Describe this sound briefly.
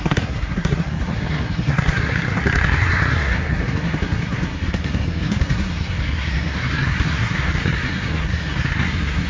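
Two-stroke single-cylinder trials engine of a TRS RR 300 sidecar outfit running close by at low revs, pulling steadily with small changes of throttle as it works through the woodland section.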